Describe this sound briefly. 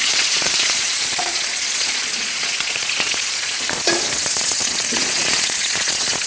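Pork ribs sizzling steadily in hot lard in a frying pan as they are browned, with a few light clicks of a fork against the pan as the pieces are lifted out.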